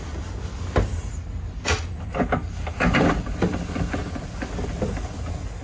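Sharp plastic clicks and knocks as a capsule hotel pod's entrance panel and fittings are handled, the loudest about one and a half seconds in and a quick cluster about a second later, over a low steady hum.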